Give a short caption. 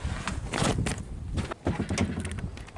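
Handling and movement noise: a run of irregular knocks and clicks, with rustling and a low rumble underneath.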